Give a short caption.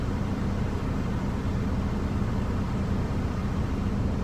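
Steady low hum of a semi truck idling, heard inside the cab, with one constant low tone running through it.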